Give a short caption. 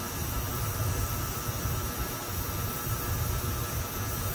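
Brazing torch flame burning steadily with a low rumble while it heats a copper refrigerant line and brass ball valve joint. A constant high-pitched whine from nearby equipment runs underneath.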